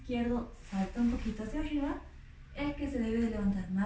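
A woman speaking, in short phrases with brief pauses.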